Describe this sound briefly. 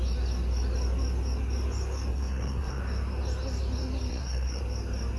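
Honeybees buzzing around an opened hive.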